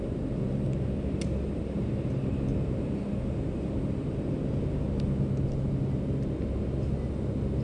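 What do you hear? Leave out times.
A steady low rumble, with a few sharp metallic clicks of rope-access hardware being handled: carabiners and a rope descender.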